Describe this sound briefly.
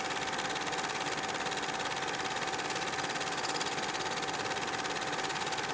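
Super 8 film projector running: a steady mechanical whir and clatter with a constant whine, unchanging throughout.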